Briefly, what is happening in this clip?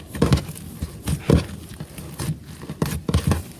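Hands stretching, pressing and squishing green slime with orange beads worked into it, giving irregular sticky pops and crackles.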